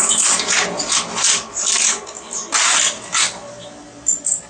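A cat moving about inside a cardboard box, its claws scratching and rustling the cardboard in a string of short scrapes. The loudest comes about three seconds in, and they die away near the end.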